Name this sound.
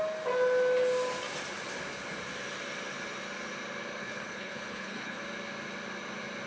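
subway train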